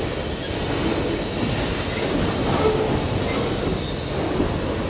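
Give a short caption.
Freight cars of a slow-moving CSX freight train rolling past over the crossing: a steady rumble of wheels on rail.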